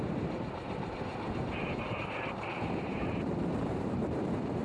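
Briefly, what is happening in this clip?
A vehicle driving on a dirt road.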